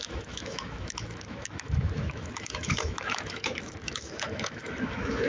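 Handling noise from a phone carried while walking: scattered irregular clicks and rustles over a low rumble.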